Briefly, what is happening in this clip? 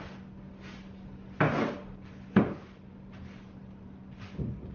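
A broom sweeping out an empty pantry closet: about seven irregular swishing strokes, some of them knocking against the walls and shelves, over a faint steady hum.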